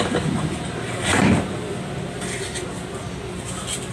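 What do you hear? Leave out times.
Kitchen knife cutting a guava on a cutting board: a handful of separate sharp knocks and cuts.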